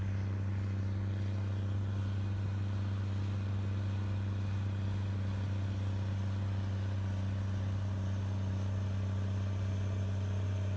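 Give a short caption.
Big Bud 16V-747 tractor's Detroit Diesel 16V-92 two-stroke V16 running steadily under load as it pulls a tillage implement.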